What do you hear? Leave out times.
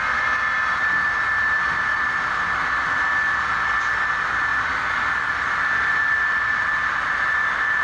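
Engine sound from a sound-equipped model diesel locomotive, running steadily with a high whine over the rumble and growing slightly louder as the locomotive approaches.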